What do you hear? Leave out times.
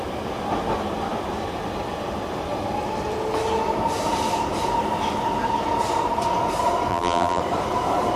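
Stockholm metro (tunnelbana) train running through a tunnel, heard from inside the car.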